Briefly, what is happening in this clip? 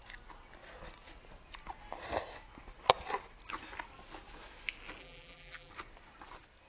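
Close-up chewing and biting of bamboo-shoot curry, picked up by a clip-on microphone, with irregular sharp clicks scattered throughout.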